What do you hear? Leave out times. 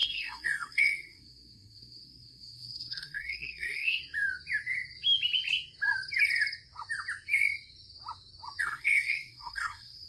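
Songbirds chirping and singing in quick, varied phrases.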